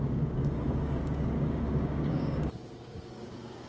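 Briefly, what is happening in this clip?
Car interior driving noise, a steady low rumble of engine and road.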